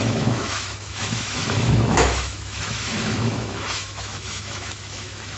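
A water-soaked sponge squeezed and kneaded by rubber-gloved hands in soapy suds: a row of wet squishes under a second apart, the loudest about one and a half seconds in.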